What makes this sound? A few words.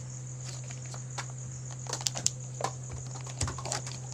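ambient whine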